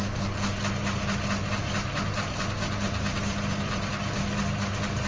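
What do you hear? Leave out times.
Ceiling fan running, its motor giving a steady low hum under the even whoosh of the blades.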